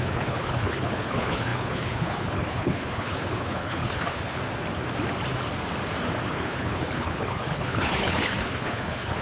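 Wind and choppy water lapping against the hull of a small sailboat, a steady rushing wash with a slightly louder surge about eight seconds in.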